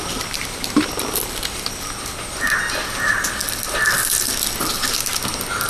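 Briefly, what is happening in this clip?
Banana leaf crinkling and rustling as a packet is folded and tied with a dry plant-fibre string, with many small scratchy clicks.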